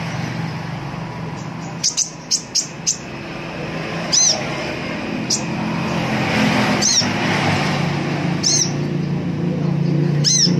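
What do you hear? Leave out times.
Male Van Hasselt's sunbird (kolibri ninja) chirping.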